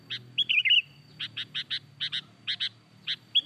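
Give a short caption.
Sooty-headed bulbul calling: a fast run of short chirping notes.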